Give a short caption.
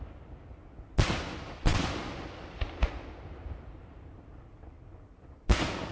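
Aerial fireworks bursting.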